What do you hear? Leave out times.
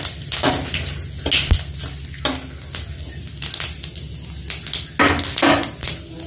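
Cumin seeds, bay leaves and dry red chillies sizzling and crackling in hot oil in a kadai, with irregular pops, stirred with a wooden spatula.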